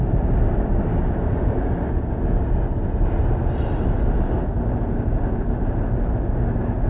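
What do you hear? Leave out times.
Steady road and tyre noise of a car driving at highway speed, heard from inside the cabin.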